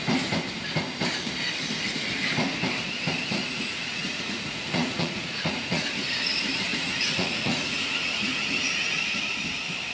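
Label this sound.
train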